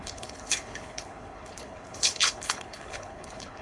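Sticky tape being picked at and peeled off a small wrapped item by hand: scattered faint crinkles and clicks, a few sharper ones about two and a half seconds in.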